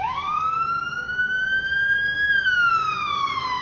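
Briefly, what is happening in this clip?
Ambulance siren wailing.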